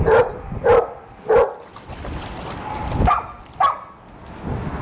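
A dog barking: three quick barks in a row, a short pause, then two more.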